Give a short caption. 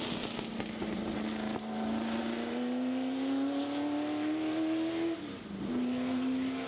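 Historic sports racing car's engine at full throttle, its note climbing through the revs and dropping back at each gear change or lift several times.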